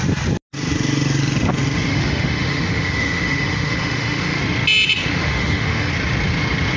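Motorcycle engine running while riding on the road, with steady road and wind noise. The sound drops out for a split second about half a second in, and a short high beep sounds about four and a half seconds in.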